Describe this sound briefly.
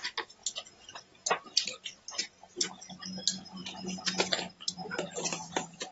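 Close-miked chewing and mouth smacking of two people eating chicken curry with rice and raw cucumber by hand: sharp, irregular clicks and crunches.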